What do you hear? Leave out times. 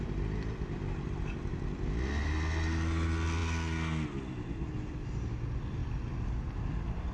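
Honda Lead scooter's small engine revving up and down as it is ridden.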